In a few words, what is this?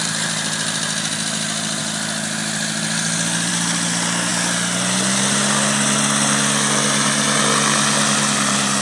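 aircraft engine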